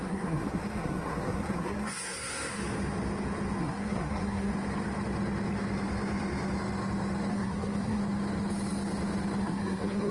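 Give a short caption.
Union Pacific diesel-electric locomotives running steadily, a loud constant engine hum.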